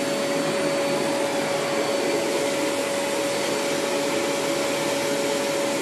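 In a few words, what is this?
vacuum cleaner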